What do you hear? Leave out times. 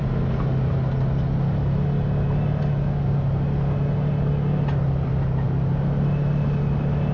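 Can-Am Maverick X3 side-by-side's turbocharged three-cylinder engine running at a steady cruise, a constant low drone holding one even pitch.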